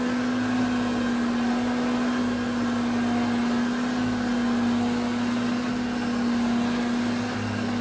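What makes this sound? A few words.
vacuum cleaner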